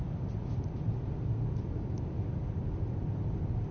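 Steady low drone of a Lexus RX heard from inside its cabin while driving along a straight: engine, tyre and wind noise together.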